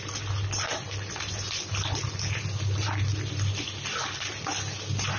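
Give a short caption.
Sliced onions frying in hot oil in a kadai: a steady sizzle broken by irregular crackles and pops, with the spatula scraping the pan as they are stirred.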